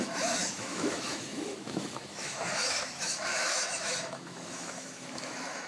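Genibo SD robot dog's joint motors whirring and its plastic body rubbing as it moves, heard as uneven raspy bursts that are loudest about halfway through, with a few small clicks.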